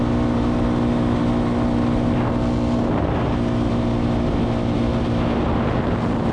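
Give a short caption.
Motorcycle engine running at a steady cruising speed, its note holding even apart from a few brief wavers.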